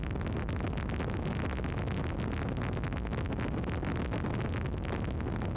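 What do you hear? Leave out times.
Twin Mercury outboard motors running at a steady high speed, mixed with heavy wind buffeting the microphone and the rush of spray from the wake.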